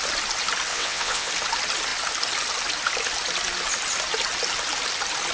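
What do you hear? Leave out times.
Steady water noise: an even, unchanging hiss with faint scattered ticks.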